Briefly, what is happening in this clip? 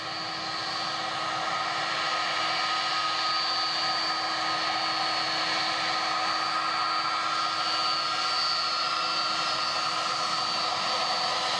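Turbofan engines of a twin-engine Airbus A330 jet taxiing toward the listener, a steady engine whine with several held tones over a rushing noise.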